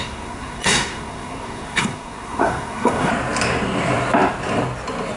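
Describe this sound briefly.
Handheld rotary tool spinning a small diamond burr against the steel end of an old Swiss Army knife.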